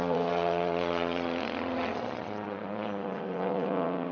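Piston engines and propellers of two light aerobatic planes, a Laser 230 and a Thorp T18, droning steadily in flight, their note shifting a little in pitch and dipping briefly near the end.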